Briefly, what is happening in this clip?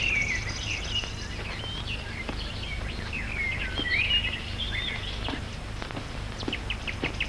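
Small birds chirping and twittering in quick scattered calls.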